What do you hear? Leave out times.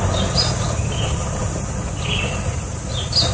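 Greater coucal shifting at its nest, its wings and tail brushing the dry grass.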